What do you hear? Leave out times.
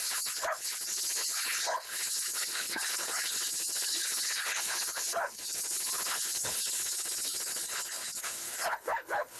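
Compressed air hissing hard from a long-nozzle air blow gun, blowing dust and grit off a go-kart's steel front frame before primer. Several short squeals cut through the hiss.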